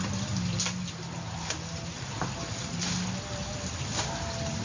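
Water splashing steadily into a garden fish pond, with plastic packaging crackling in short bursts as a parcel is pulled and torn open.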